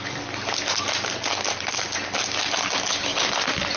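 Plastic blind-bag wrapper crinkling as it is handled and opened, a dense run of small crackles.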